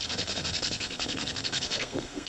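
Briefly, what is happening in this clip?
Cinnamon stick being grated on a small hand grater.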